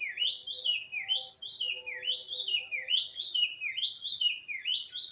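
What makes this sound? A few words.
babbler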